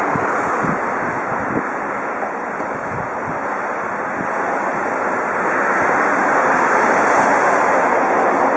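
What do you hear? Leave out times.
Wind blowing on the microphone.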